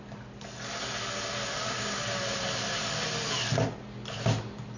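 Cordless drill-driver running for about three seconds as it drives a screw into a metal LED heat sink, its pitch sinking slightly, then three sharp clicks a little over half a second apart.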